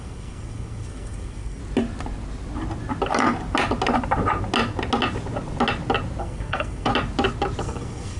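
Diamond painting pens being set down and shuffled into a row on a wooden tabletop: a run of irregular light clicks and taps, starting about one and a half seconds in.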